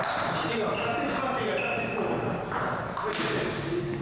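Table tennis ball bouncing a few times between points, sharp irregular clicks, with voices talking in the hall.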